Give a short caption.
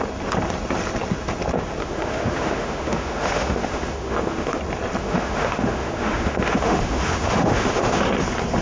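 Boots walking over loose stones and dry scrub.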